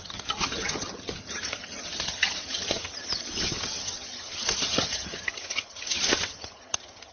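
Footsteps and a body pushing through dry leaf litter and bare twiggy brush: crunching, rustling and snapping crackles that die down about six and a half seconds in.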